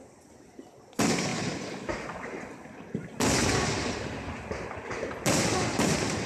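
Aerial fireworks shells bursting: four sharp booms, the first about a second in, one near the middle and two close together near the end, each trailing off in a rumble with scattered crackles.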